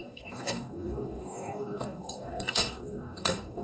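Three faint, sharp clicks in the second half, against quiet room tone, as a wooden hand lemon squeezer is handled before squeezing.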